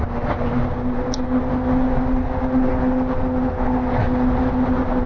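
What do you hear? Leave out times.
Eahora Juliet e-bike under way.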